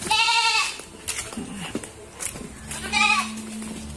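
Young goat bleating twice: a high call about half a second long near the start, and a shorter one about three seconds in.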